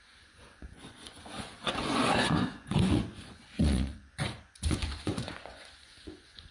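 A small cardboard box being handled, rustling and scraping, with two sharp thumps near the middle as it is knocked and set down on a wooden floor, then a few lighter knocks.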